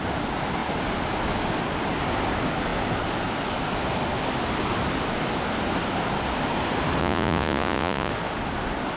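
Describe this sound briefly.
Small sea waves breaking and washing up over a sandy shore.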